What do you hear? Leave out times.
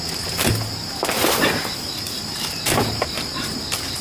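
Insects chirring in a steady, continuous high drone.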